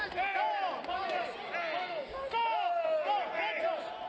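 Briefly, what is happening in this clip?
Fight crowd shouting and cheering, many voices overlapping without a break, with a few dull thumps in the mix.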